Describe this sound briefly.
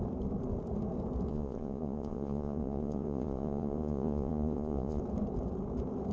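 Steady low rush of wind on the microphone mixed with the tyre noise of a road bike rolling along a sealed path, easing briefly a few times.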